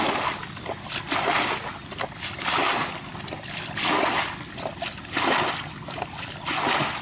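Muddy ditch water being bailed out with a bucket: scooped up and flung out in a splash about every second and a quarter, some seven times.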